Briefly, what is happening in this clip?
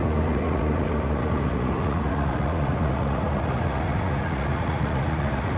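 Light seaplane's piston engine and propeller running steadily, heard from inside the cockpit.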